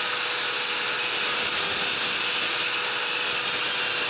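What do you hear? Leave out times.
A Porter-Cable shop vacuum switches on and runs steadily beside a Milwaukee M12 cordless rotary tool spinning a diamond wheel as a TIG tungsten electrode is ground to a point.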